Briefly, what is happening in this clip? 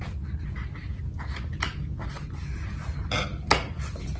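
Picture-book pages being handled and turned: faint paper rustling and scattered light clicks over a low steady hum.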